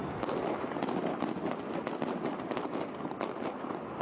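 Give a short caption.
Fireworks display going off: a continuous rumble of booms under rapid crackling bangs.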